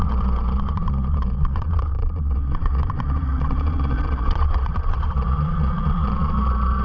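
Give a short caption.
Racing kart engines at full race pace, the pitch climbing along the straights and dropping back into the corners several times, over a heavy low rumble of wind and vibration on the onboard microphone.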